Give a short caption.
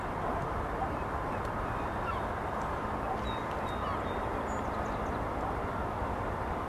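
Steady outdoor background noise with no distinct event standing out.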